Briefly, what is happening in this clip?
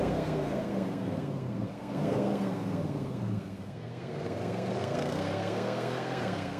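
Nissan Titan's V8 engine accelerating hard away from the listener, its pitch climbing and dropping back at each upshift, several times in a row.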